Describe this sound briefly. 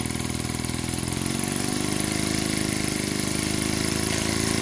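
Small brass single-cylinder model steam engine running with rapid, even exhaust beats.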